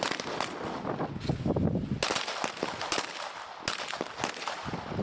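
Several M17 9mm pistols firing from multiple shooters along a firing line: a rapid, uneven string of sharp shots, some loud and close, others fainter.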